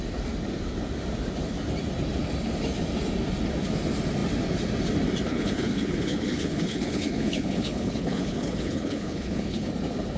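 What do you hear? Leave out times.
Norfolk Southern freight train's cars rolling past: a steady, loud rumble and clatter of steel wheels on the rails.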